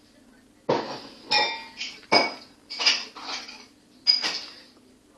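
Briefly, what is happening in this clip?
Dishes being washed by hand: plates, pots and cutlery knocking and clinking together in an irregular series of sharp clatters, some ringing briefly.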